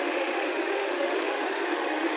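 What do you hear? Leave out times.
Passenger train rolling along the track.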